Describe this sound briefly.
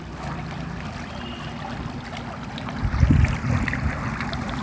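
Shallow river water running over stones, with handling noise as stones are picked from the riverbed.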